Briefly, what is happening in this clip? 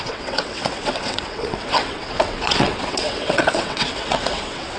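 Cardboard product box being opened and handled by hand: scattered light clicks, taps and scrapes of the flaps.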